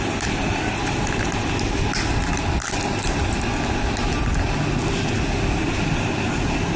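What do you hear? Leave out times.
A steady low background rumble, with a few sharp clicks and crinkles from a foil chocolate wrapper and small plastic toy pieces being handled.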